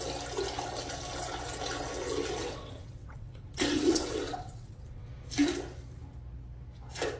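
Toilet flushing: a rush of water lasting about three seconds, then three shorter rushing bursts.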